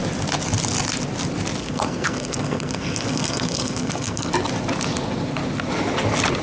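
Plastic sheeting crinkling and crackling under hands working on a wrapped coil, a quiet irregular run of small clicks and rustles.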